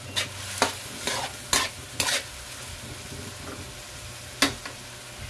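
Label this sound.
stir-frying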